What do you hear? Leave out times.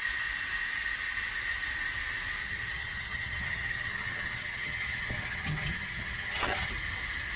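Ninja Foodi OP100 pressure cooker hissing steadily as steam escapes while it cooks at pressure, with a thin whistle in the hiss.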